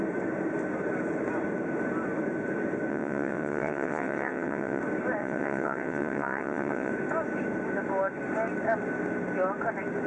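Boeing 737 cabin noise while taxiing after landing: the jet engines run at a steady low hum with a thin high whine over it. Indistinct voices talk over the engine noise.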